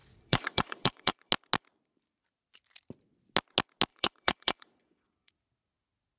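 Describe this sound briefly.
Shot-timer start beep.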